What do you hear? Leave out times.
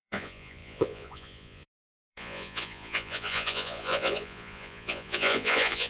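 A water buffalo drinking from a plastic tub, with repeated slurps and splashes of water.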